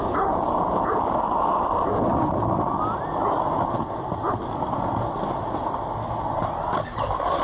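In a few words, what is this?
skateboard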